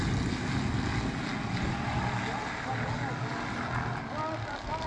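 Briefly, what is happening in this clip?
A field of Street Stock race cars running laps on a paved oval, their engines droning throughout.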